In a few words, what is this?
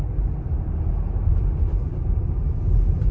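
car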